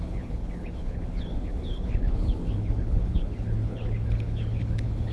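Small birds chirping in many short, quick calls over a low outdoor rumble. A steady low hum comes in about three seconds in.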